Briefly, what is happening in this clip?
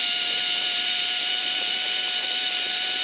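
Zip line trolley pulleys running along the steel cable.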